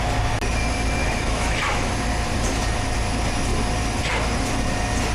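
Chip production-line conveyor machinery running with a steady low hum and a constant tone, and a short hiss about every two and a half seconds, twice.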